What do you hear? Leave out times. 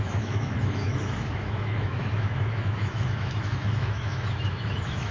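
Riverside ambience outdoors: a steady low rumble and hiss, with small birds chirping now and then over it.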